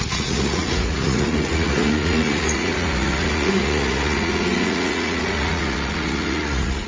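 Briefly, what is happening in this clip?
Freshly built Honda K20A2 2.0-litre inline-four.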